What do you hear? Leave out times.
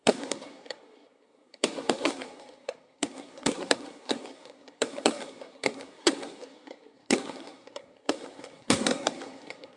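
Fireworks display.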